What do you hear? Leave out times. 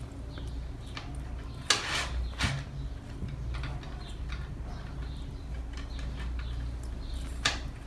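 A few light clicks of a metal curb chain and a sewing needle as the chain is hand-stitched to a crochet bag with yarn.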